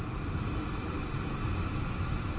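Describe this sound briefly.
Steady rush of airflow around a Nimbus 3D sailplane in gliding flight, heard inside the cockpit as an even low rumbling hiss, with no engine running.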